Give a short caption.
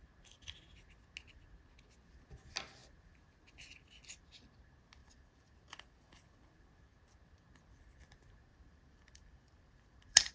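Small camera parts being handled and pulled apart: a plastic housing working loose from a finned aluminium heatsink shell, with scattered light clicks and scrapes.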